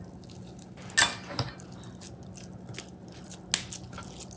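Hands squeezing and kneading raw ground beef in a stainless steel bowl: a few short, soft squelches about a second apart, over a faint steady hum.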